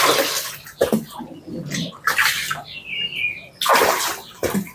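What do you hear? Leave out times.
Water splashing in irregular spurts from a hand-turned Wirtz spiral water pump, delivering water in gushes with short gaps between them.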